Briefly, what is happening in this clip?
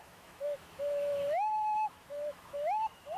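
Calls of the punai walik jawa, a green pigeon.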